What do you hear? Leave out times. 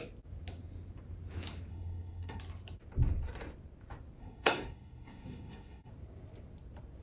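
Scattered light metal clicks and ticks from a hand key, bolts, rotors and pads being worked on a SRAM Maven four-piston brake caliper.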